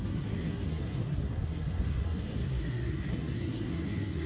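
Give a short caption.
Can-Am Maverick X3 Turbo side-by-side engine running steadily under load, its revs wavering slightly as it drives through a flooded mud trail, heard from inside the cab. Muddy water churns around the tyres.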